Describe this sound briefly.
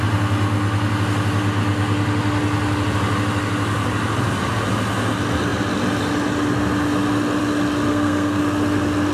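Caterpillar motor grader's diesel engine running steadily as the grader works its blade through dirt, with a constant low hum and a higher steady tone.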